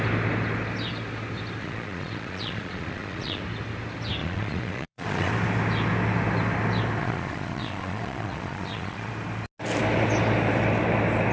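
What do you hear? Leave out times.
Outdoor ambience: a steady low hum under a bird chirping over and over in short high notes.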